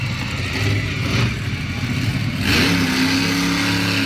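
Monster truck engines revving as the trucks drive across the arena. About two-thirds through, one engine revs up slightly and holds a steady, loud note.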